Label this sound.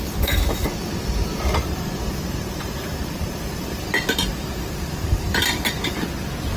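dishes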